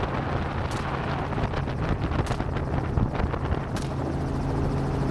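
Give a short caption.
Helicopter in flight: a steady drone of rotor and engine with wind rush.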